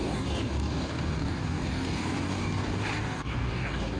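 Road traffic passing close, with the steady drone of a motorcycle engine.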